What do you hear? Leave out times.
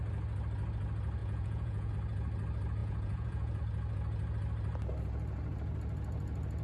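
Yamaha inboard marine diesel engine idling steadily at about 500 rpm.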